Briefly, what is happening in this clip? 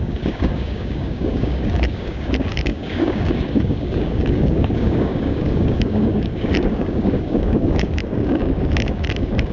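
Wind buffeting a GoPro's microphone on a fast downhill ski run, over the steady scrape of skis carving packed snow.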